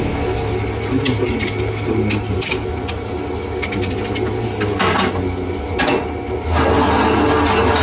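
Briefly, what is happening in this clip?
Lathe running with a steady low hum, with scattered sharp metallic clicks and knocks.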